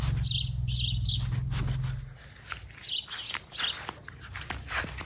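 Small birds chirping in short repeated phrases. A low steady rumble runs underneath and stops about two seconds in, with scattered faint ticks.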